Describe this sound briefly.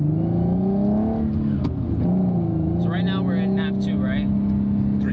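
Turbocharged Nissan 370Z Nismo's VQ37 V6 heard from inside the cabin on the move.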